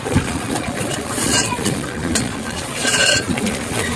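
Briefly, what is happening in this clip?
A few scattered light metal clinks and short scrapes of a hand wrench on the wheel hub's axle nut and being taken away.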